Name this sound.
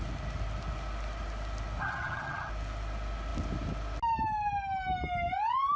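siren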